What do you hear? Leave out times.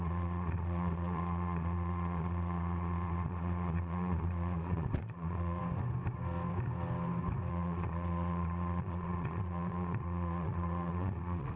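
Racing powerboat's engine running flat out, recorded onboard over a dense rush of wind and water; the revs rise and fall several times as the boat runs through rough water.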